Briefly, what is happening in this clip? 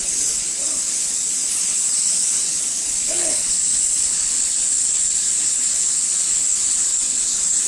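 Gravity-feed automotive spray gun hissing steadily with compressed air as it lays metallic paint onto a car bonnet.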